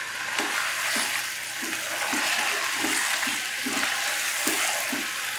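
Chicken pieces frying in hot oil with ginger-garlic paste in a nonstick wok: a steady sizzle, with the scrape and knock of a spoon stirring and turning the pieces about twice a second.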